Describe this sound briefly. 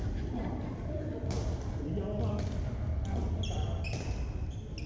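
Badminton play in a large gym: sharp racket strikes on the shuttlecock and shoes squeaking on the wooden floor, many short hits throughout, echoing in the hall under a background of voices from the other courts.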